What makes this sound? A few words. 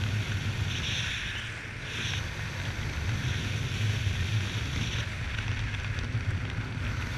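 wind noise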